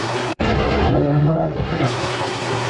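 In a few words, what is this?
water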